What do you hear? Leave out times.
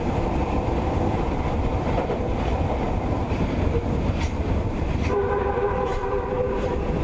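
Kita-Osaka Kyuko 9000 series subway train running through a tunnel, heard from inside the car behind the driver's cab: a steady loud rumble of wheels and air conditioning.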